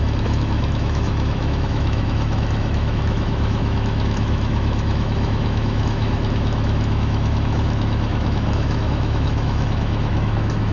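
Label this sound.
boat engine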